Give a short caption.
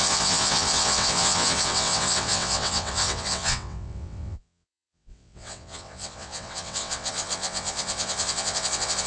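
Super 8 film projector running with a fast, even mechanical clatter.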